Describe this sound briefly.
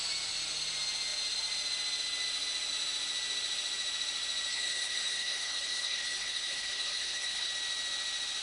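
Blade 450 3D electric RC helicopter running with its rotor spun up: a steady electric motor and gear whine with rotor blade noise. The pitch creeps up slowly.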